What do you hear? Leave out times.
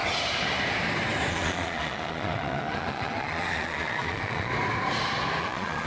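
Electric go-karts running laps on the track, their motors whining under a steady hiss, the whine's pitch climbing slowly.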